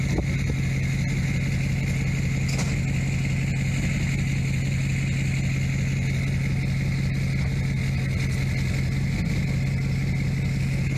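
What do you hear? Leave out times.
Pickup truck engine running steadily at one constant pitch.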